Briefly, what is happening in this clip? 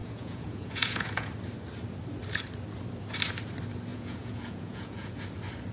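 Watercolour brush stroking across paper.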